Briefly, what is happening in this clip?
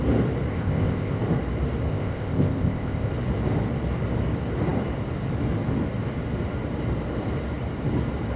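JR West 227 series electric train running along the line.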